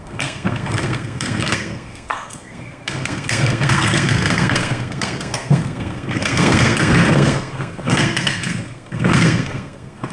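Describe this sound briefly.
3D-printed mecanum wheels on a steel-frame base rolling over a wooden parquet floor under a standing rider.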